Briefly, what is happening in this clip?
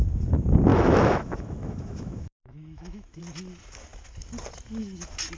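Boots crunching steps into snow and ski-pole tips clicking against snow and rock during a climb on foot, in many irregular clicks.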